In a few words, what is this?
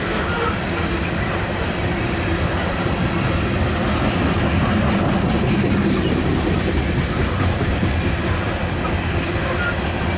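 freight train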